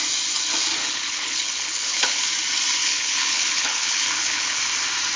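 Browned deer meat sizzling as it is scraped out of a skillet into a hot stainless steel stock pot: a steady hiss, with a couple of light clicks of the utensil against the pan.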